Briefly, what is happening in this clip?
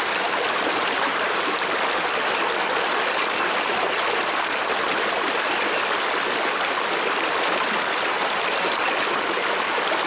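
Shallow, stony river running over rocks and riffles: a steady rush of flowing water.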